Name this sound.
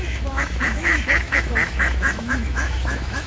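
duck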